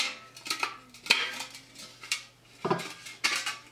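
Irregular clanks and scrapes of a galvanized sheet-metal filter housing with a metal mesh insert, handled and turned over on a wooden table while a lamp socket is threaded through a hole in it.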